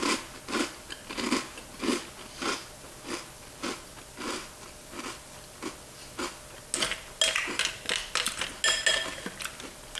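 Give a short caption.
Close-miked chewing of crunchy Oreo O's cereal.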